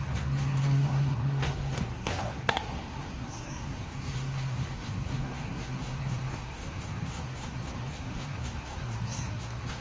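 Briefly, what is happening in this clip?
Paintbrush scrubbing black paint onto a model-railway river-bed base.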